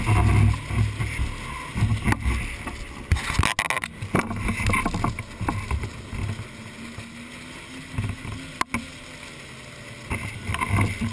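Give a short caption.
Outboard motor driving a small flat-bottom tunnel-hull skiff, its pitch rising and falling as the throttle changes, with water slapping against the bow and a few louder splashes.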